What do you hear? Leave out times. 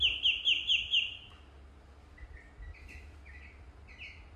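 Ducklings peeping: a steady run of short, high peeps.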